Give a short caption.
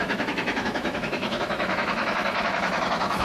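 Train running along the track.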